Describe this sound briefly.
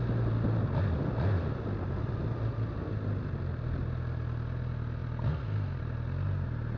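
Motorcycle engine running on the move, with wind and road noise.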